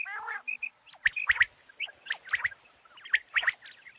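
Common quail calling: short, sharp chirps repeated in quick pairs and small groups, with one lower, falling call about half a second in.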